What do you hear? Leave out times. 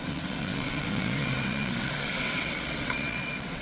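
Car engine idling, heard faintly from inside a stopped car's cabin as a steady low hum.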